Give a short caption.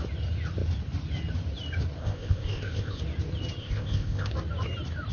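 Chickens calling.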